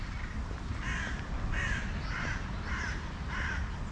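A bird, crow-like, giving five short calls roughly two-thirds of a second apart, over a steady low rumble.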